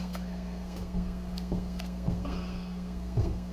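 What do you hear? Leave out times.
Scattered light clicks and knocks of hands working inside an empty reptile enclosure, over a steady low hum.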